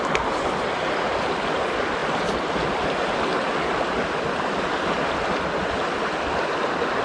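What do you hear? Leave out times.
River current flowing over a rocky bed: a steady rush of water.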